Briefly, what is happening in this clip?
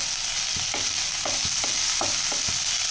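Chopped onion, beans, carrots and peas sizzling in oil in a stainless steel kadhai, sautéing.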